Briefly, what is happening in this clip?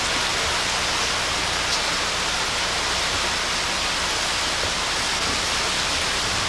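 Steady rain falling on trees and fallen leaves, an even, unbroken hiss.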